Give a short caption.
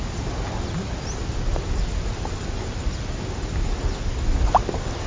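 Water lapping and sloshing around an angler wading in a reservoir, over a steady low rumble.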